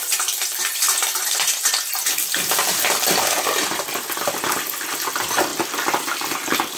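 Cauliflower florets deep-frying in hot oil in a stainless-steel kadai: a dense crackling sizzle that grows louder and fuller about two and a half seconds in.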